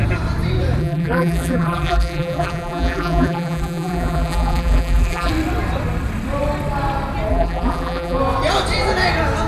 People and students occupied the Legislature Yuan, The night before the end of the student movement, A lot of students and people gathered in front of the Plaza, Post to complain against the student movement during, Very special thing is to require the use of such profanity as the content
9 April 2014, 22:41